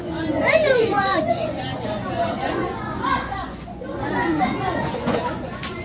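Children's voices chattering and calling, with high, lively speech running on throughout and no clear words.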